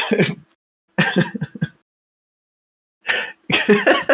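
Three short bursts of a person's voice over a voice-chat call, unclear words or throat-clearing, each cut off to dead silence between them.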